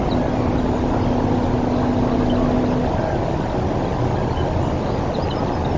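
Steady low outdoor rumble over open water, with a steady low hum for about three seconds near the start and a few faint, distant bird chirps.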